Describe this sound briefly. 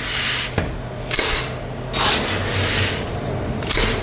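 Uncooked rice being scooped with a plastic cup from a bucket and poured into a metal rice cooker pot.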